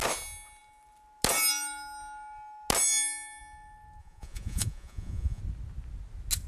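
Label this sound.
pistol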